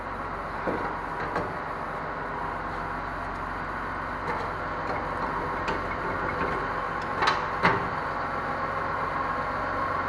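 Front brake caliper and pads of a 2010 Ford F-150 being handled as the pads are pulled out of the caliper: a few short clicks, two sharper ones close together about three-quarters of the way through, over a steady shop hum.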